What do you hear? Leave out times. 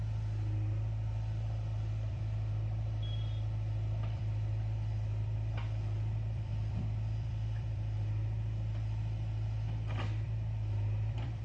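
Diesel engine of a JCB 3DX backhoe loader running steadily under digging load, with a tractor's diesel engine idling alongside, and a few sharp metallic knocks as the bucket works the soil.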